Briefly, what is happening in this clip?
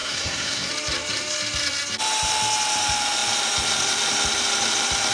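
Porter-Cable trim router running on a CNC router, its quarter-inch end mill cutting a slot in a block of aluminium.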